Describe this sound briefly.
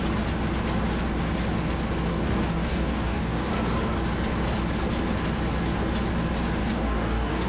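Massey Ferguson 178 tractor's diesel engine running steadily at baling speed, about 1700 rpm, driving a New Holland 317 square hay baler through the PTO, with a steady mechanical clatter from the baler.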